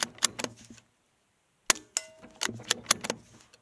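Suppressed Savage MKII FV-SR .22 LR bolt-action rifle firing subsonic rounds and having its bolt worked: two bursts of sharp metallic clicks and clacks, the second opening with a sharp report about two seconds in, the loudest sound.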